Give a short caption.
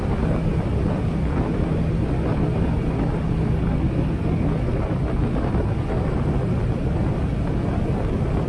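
Harley-Davidson Sportster 883's air-cooled V-twin running at road speed.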